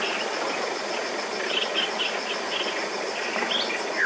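Outdoor insect and bird ambience: a steady high insect trill over a soft hiss, a run of short bird chirps, about four a second, around the middle, and two rising bird whistles near the end.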